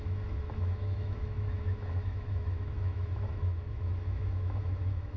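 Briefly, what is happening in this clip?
Car driving on a rain-soaked highway, heard from inside the cabin: a steady low rumble of engine and tyres on wet pavement, with a steady hum over it.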